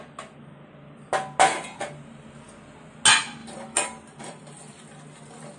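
Metal kitchenware clanking: an aluminium pot, a steel bowl and a wire-mesh strainer knocking against each other and the steel stovetop as they are set down and handled. A few sharp clanks, the loudest about one and a half seconds in and just under three and a half seconds in.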